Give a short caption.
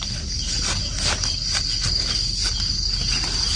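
Steady high-pitched insect drone, like crickets, with scattered short clicks and rustles of leaf litter being handled close to the microphone.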